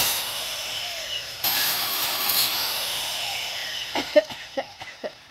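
Angle grinder winding down after cutting through a plastic headlight housing, its whine falling in pitch over the first few seconds. A few light knocks follow near the end.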